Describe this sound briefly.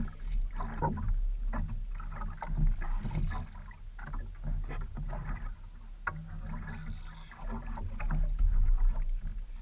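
Water slapping and sloshing against a small wooden outrigger boat's hull, with a low wind rumble on the microphone and irregular knocks and splashes.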